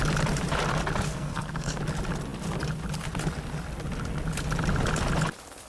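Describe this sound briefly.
Mountain bike descending a dirt trail, heard through an action camera: wind buffeting the microphone with the rumble and rattle of the bike.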